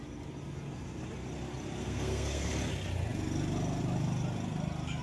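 A small motor vehicle engine running, getting louder about one and a half seconds in and staying loud.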